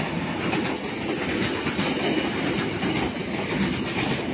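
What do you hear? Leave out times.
Freight train passing close by at speed, its wagons' wheels clattering steadily over the rail joints.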